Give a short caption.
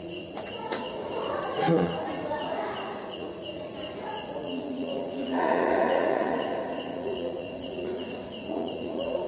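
Night insects chirping.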